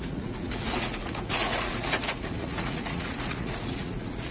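Pigeons cooing, with a few sharp knocks about one and a half and two seconds in from cooling-tower parts being handled.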